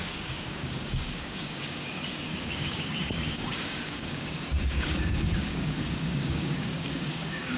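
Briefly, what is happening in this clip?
Outdoor ambience of birds chirping and calling, many short, high notes scattered throughout, over a low steady rumble with a few soft knocks.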